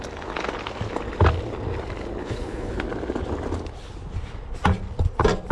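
Onewheel electric skateboard rolling over a gravel trail: steady tyre and wind noise, with a sharp knock about a second in and a cluster of knocks near the end.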